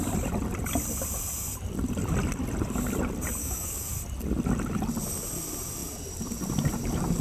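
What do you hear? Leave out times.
Scuba diver breathing underwater through a regulator.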